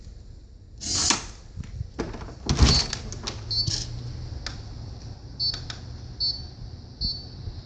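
A homemade Arduino door lock's piezo buzzer beeps short, high beeps about once a second, the lock's countdown tone. These follow a brief whirr about a second in and a clunk near three seconds.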